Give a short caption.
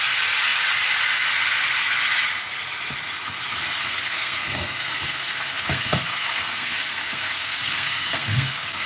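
Pineapple chunks sizzling in butter and powdered sugar in a frying pan, stirred with a wooden spatula.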